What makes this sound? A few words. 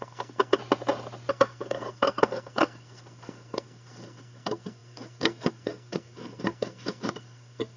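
scribe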